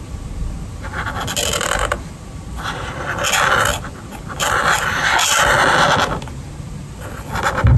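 Felt-tip marker scratching across paper in three strokes of about a second each, faint, with a soft low thump near the end.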